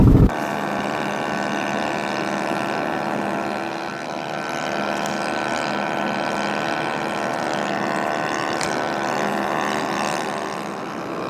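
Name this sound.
engine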